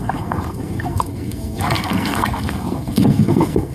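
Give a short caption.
Water sloshing and trickling, broken by scattered knocks and splashes.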